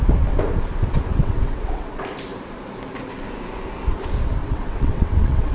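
Low rumbling handling noise from a handheld camera moving through a room, with footsteps, strongest at the start and again near the end; a sharp knock about two and a half seconds in.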